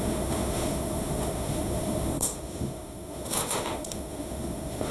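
Small plastic clicks of LEGO minifigure parts being pressed together by hand: one sharp click about two and a half seconds in, then a few fainter clicks a second later.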